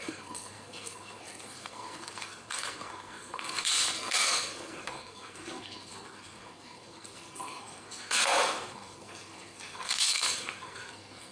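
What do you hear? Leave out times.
Airsoft pistol being fired over and over.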